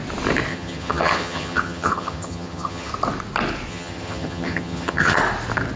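Puppy gnawing a large bone: irregular clicks and crunches of teeth on bone, with a louder run of crunching about four and a half seconds in.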